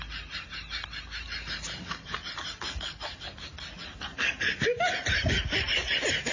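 Laughter: a fast, even run of short ha-ha pulses, with louder pitch-gliding sounds coming in about four and a half seconds in.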